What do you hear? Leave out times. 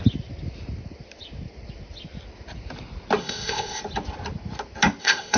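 Hands handling a car tailgate lock and its packaging: a run of irregular clicks, taps and small rattles of plastic and metal parts.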